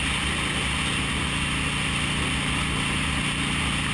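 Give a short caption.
V-twin cruiser motorcycle engine running at cruising speed on the open road, with wind rushing over the microphone.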